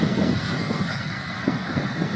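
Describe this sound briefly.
Jet engines of a UPS McDonnell Douglas MD-11 trijet at takeoff thrust as it rolls and lifts off.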